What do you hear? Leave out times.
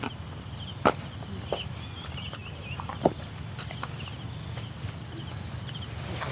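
Insects chirping in a fast pulsing trill, with irregular sharp clicks and taps scattered throughout.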